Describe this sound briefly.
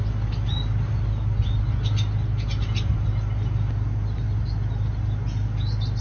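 Small aviary birds chirping.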